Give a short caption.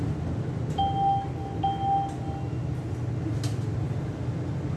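BCA cash deposit ATM handling the deposited banknotes.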